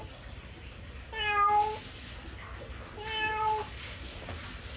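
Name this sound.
cat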